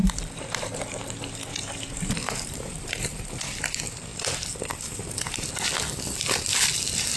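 Wood campfire crackling, with sharp single pops every second or so. Near the end, metal tongs grip a foil-wrapped package and the aluminium foil crinkles.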